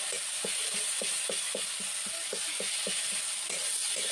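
Metal spatula knocking and scraping against a steel kadhai while food is stirred as it fries, a run of sharp clicks about two a second over a low sizzle.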